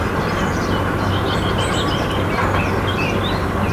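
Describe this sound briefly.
Many small birds chirping and singing continuously in the background, over a steady low hum.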